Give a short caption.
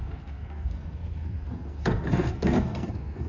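Rear-loader garbage truck's diesel engine running steadily as the truck pulls up and stops.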